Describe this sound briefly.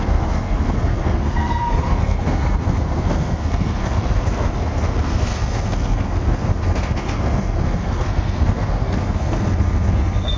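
Freight train of covered grain hopper cars rolling past: a steady, loud rumble of steel wheels on the rails, with a few brief wheel squeals.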